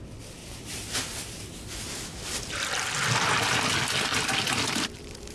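Cooked macaroni and its hot cooking water poured out of a pot, a steady splashing rush that builds and then cuts off suddenly about four and a half seconds in.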